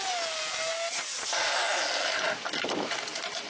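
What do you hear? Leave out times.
Angle grinder grinding a steel chainsaw bar.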